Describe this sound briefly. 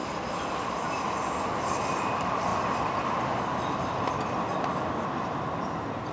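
A street-running light-rail train passing below.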